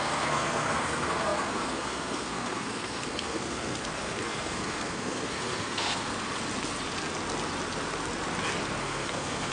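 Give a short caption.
Steady hiss of rain and of bicycle tyres rolling over wet asphalt as a column of cyclists passes.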